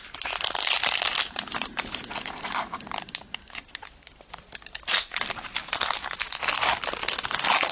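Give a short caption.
Foil trading card pack being torn open by hand: the wrapper crinkles and tears in crackly bursts throughout.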